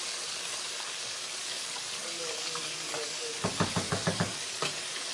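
Chicken thighs frying in oil in a skillet, a steady sizzle. About four seconds in, a wooden spoon is knocked against the rim of the sauce pot about seven times in quick succession, then once more.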